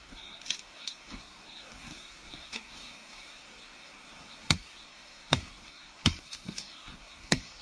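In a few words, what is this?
machete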